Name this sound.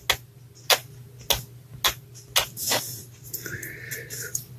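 hand tool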